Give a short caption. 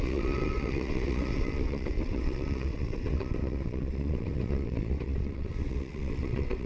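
Cat D7E diesel-electric crawler dozer working under load, its engine and steel tracks making a loud, steady clatter as it pushes a blade of earth.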